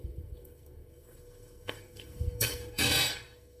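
A metal spoon knocking against glass dishes: a light knock about two and a half seconds in, then a louder clatter about three seconds in that fades over half a second.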